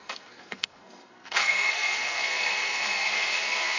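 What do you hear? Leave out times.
Two SDS-plus rotary hammers, a DeWalt DCH273 cordless and a Makita HR2470 corded, hammer-drilling into a concrete block: a loud, steady motor whine over rapid hammering.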